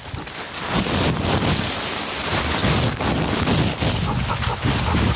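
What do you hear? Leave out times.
Wind and rubbing noise on the microphone of a camera strapped to a moving dog's back: a loud, steady rush with a low rumble, the dog's fur brushing against the camera.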